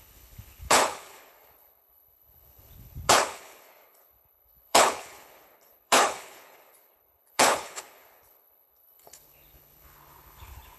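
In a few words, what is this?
pistol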